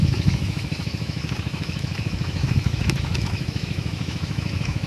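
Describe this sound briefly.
A small engine running steadily in the background with a low, even putter.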